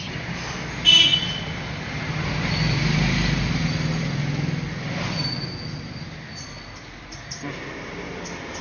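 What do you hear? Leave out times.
Road traffic rumbling steadily.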